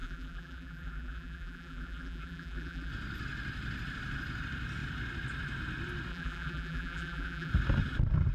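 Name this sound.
motorcycle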